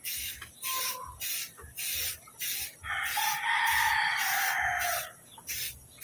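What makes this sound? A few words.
rooster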